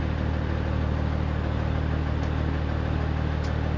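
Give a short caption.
Fire truck engine running steadily at idle, heard up close.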